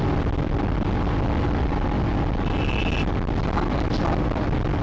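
Wind rushing over the microphone, with the Royal Enfield Scram 411's single-cylinder engine running hard and steady at about 140 km/h, near the bike's top speed.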